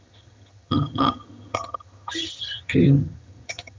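A few faint computer mouse clicks, with a quick double click near the end, among short murmured vocal sounds and a spoken "okay".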